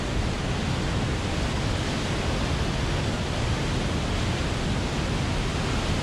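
Augrabies Falls on the Orange River in flood: a loud, steady rush of water pouring over the falls, heaviest in the low range and unbroken throughout.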